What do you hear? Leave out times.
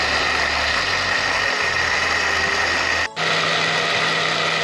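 Electric blender motor running steadily at full speed, grinding soaked dried red chillies with water and vinegar into a puree.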